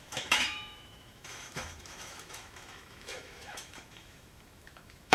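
Stainless steel steamer pot and lid handled with pot holders: a sharp metallic clink with a brief ring about half a second in, lighter knocks and rustling, then a heavy thud near the end as the foil-covered pan is set down.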